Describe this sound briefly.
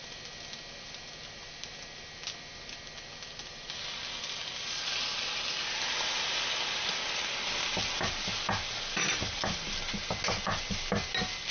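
Egg fried rice sizzling in a metal frying pan while being stirred with a wooden spatula, with scattered taps and scrapes of the spatula against the pan.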